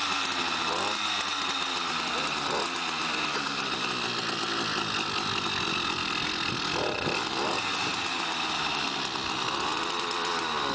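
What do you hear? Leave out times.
Stock two-stroke motorized-bicycle engine with its stock muffler, running steadily and revved up and down repeatedly on the throttle, so its pitch rises and falls several times.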